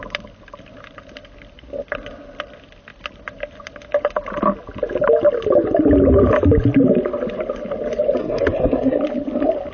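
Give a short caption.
Underwater sound picked up by a submerged action camera during a swim: a steady hum and many scattered short clicks.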